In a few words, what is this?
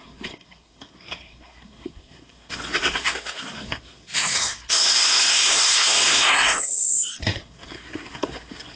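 steam cleaner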